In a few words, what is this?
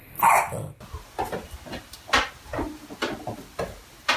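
dog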